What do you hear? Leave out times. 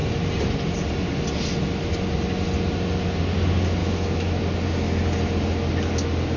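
Tour coach's engine and road noise heard from inside the cabin.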